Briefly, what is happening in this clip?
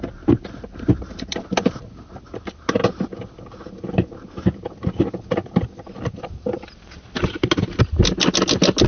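Socket ratchet wrench with an extension turning a bolt in a scooter's plastic under-seat storage bin.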